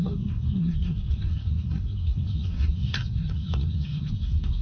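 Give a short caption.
Distant airboat engine droning steadily.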